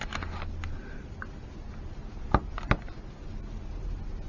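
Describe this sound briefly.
Craft-knife blade cutting through the small wooden sprigs that hold a laser-cut wooden kit part in its sheet, pressing on a cutting mat. It gives short sharp clicks.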